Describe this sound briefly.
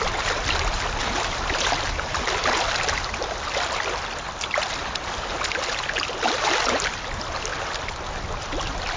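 Aquarium water trickling and gurgling.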